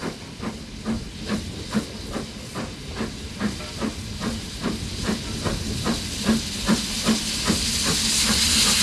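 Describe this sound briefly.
Steam locomotive working along the line.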